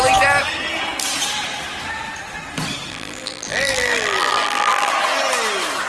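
A basketball bouncing a few sharp times on a gym floor, with a voice over it.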